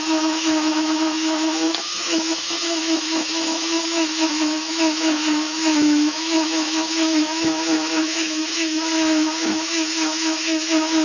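Electric angle grinder fitted with a sanding disc running steadily while sanding a wooden board, a constant motor whine with the hiss of abrasive on wood. The pitch dips briefly about halfway through as the disc is pressed harder.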